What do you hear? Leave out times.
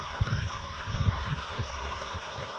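Steady machine-like background noise, a hum and hiss like a running fan or motor, with irregular low rumbles.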